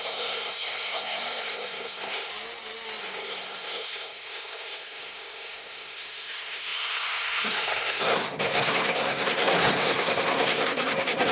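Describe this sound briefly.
A few knocks as the steel chain link is set in the vise.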